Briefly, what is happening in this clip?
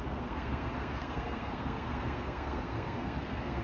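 Steady low outdoor rumble with an even hiss over it and no single event standing out.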